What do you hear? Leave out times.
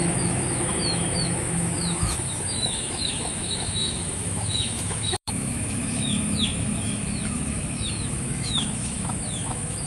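Chicks peeping.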